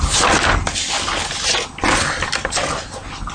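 Sheets of paper rustling as they are picked up and handled, in several short spells.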